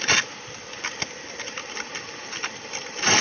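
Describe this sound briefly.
Small mountain stream trickling and splashing among wet rocks, with irregular crackles and clicks throughout.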